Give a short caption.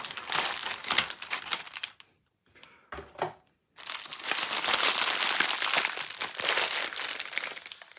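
LEGO set packaging being torn open and crinkled by hand, in irregular crackling bursts.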